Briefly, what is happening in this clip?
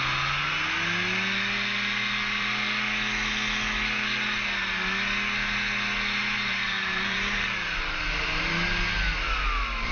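Rotax engine of a powered parachute opened up for takeoff.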